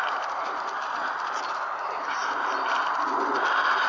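Birds calling over a steady, even hiss, with a low cooing call a little after three seconds in.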